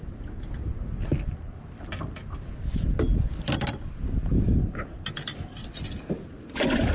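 Handling noise from gear in a boat: irregular clicks, knocks and rattles, with a louder scraping rustle about six and a half seconds in.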